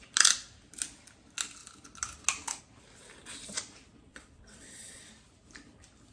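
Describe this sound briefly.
Eating sounds at a seafood boil: the plastic food bag crinkling and clicking irregularly as hands dig through the shrimp and crab, mixed with chewing and lip smacks.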